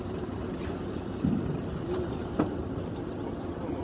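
Tractor engine running steadily, with a few brief clicks over it.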